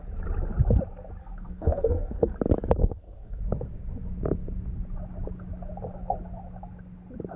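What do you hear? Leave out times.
Muffled underwater sound in a swimming pool: irregular bubbling and gurgling with scattered knocks and clicks.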